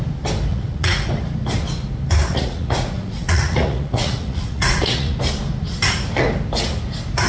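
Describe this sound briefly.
Slow, uneven footsteps of a stroke survivor walking with a metal forearm crutch on a laminate floor.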